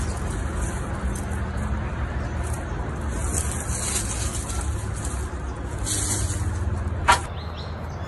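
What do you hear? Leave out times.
Birds chirping in the background over a steady low rumble.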